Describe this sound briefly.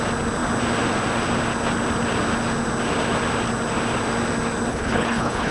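Bixler 2 RC plane's Turnigy D2826-10 1400kv brushless motor spinning an 8x5 pusher propeller, running steadily in flight, heard from a camera on the plane with wind rushing over its microphone.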